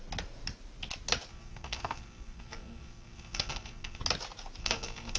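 Typing on a computer keyboard: irregular key clicks, with a pause of about a second midway and then a quicker run of keystrokes, over a steady low hum.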